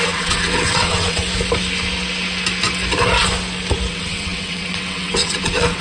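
Chicken legs and spices sizzling in hot oil in a pressure cooker, stirred with a perforated metal spatula that clicks and scrapes against the pot now and then: the masala being roasted (bhuna) with the chicken.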